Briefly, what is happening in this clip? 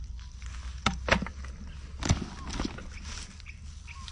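Crinkling, clicks and knocks of a mesh crayfish net and dry grass being handled while red claw crayfish are picked out.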